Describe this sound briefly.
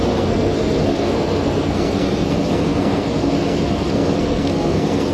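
Steady din of factory machinery running: a continuous low hum under an even rushing noise, with no breaks or distinct impacts.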